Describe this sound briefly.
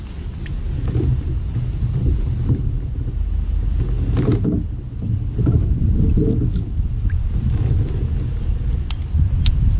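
Wind buffeting an action-camera microphone.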